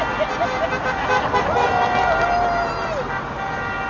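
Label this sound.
car horn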